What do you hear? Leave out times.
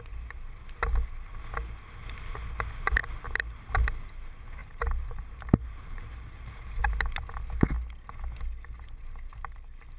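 Downhill mountain bike riding fast over a rocky trail: wind buffeting the helmet camera's microphone, with a constant clatter of clicks and knocks from the tyres striking stones and the bike rattling over bumps.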